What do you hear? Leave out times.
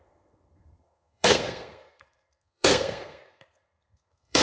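Blackout Defense Quantum MK2 AR-15 rifle with a 13.9-inch barrel firing semi-automatic.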